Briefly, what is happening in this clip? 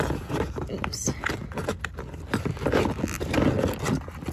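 Hand rummaging in a car door pocket.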